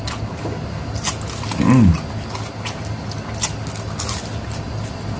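People chewing and biting into chicken wings close to the microphone: scattered wet clicks and smacks of eating, with one short falling hum about two seconds in.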